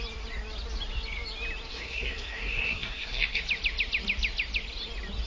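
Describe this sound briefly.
Summer outdoor ambience: small birds chirping, with several quick trills, over a steady buzz of insects.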